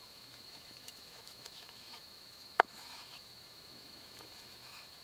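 Crickets chirring in a steady high trill, with faint ticks of a knife slicing cooked steak on a wooden cutting board and one sharp knock of the blade about two and a half seconds in.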